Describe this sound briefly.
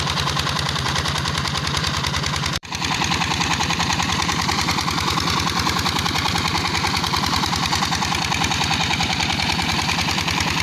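Small stationary diesel engine driving a tube-well water pump, running steadily at a fast, even chug.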